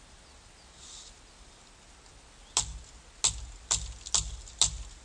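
Dry wood cracking: five sharp cracks about half a second apart, starting about three seconds in.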